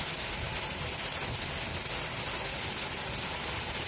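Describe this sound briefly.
Torrential rain hitting a car's roof and windshield, heard from inside the cabin as a loud, steady hiss.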